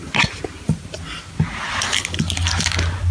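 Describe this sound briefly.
Phone handling noise.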